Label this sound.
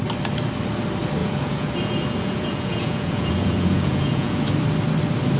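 cutlery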